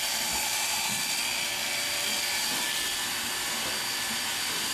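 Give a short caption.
Electric horse clippers running with a steady high whine while trimming the hair on a horse's head.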